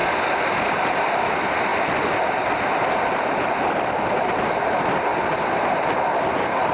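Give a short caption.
ALn668 diesel railcar running at speed, heard from an open window: a steady, loud rushing rumble of wheels on the rails.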